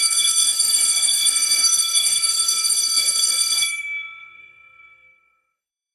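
Electric bell ringing steadily, its clapper rattling against the gong, for about four seconds. It then stops and rings down over a second or two, a few tones lingering.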